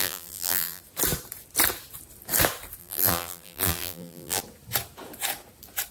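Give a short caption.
Glossy slime being stretched, twisted and squeezed by hand, giving sharp clicks and pops in quick flurries.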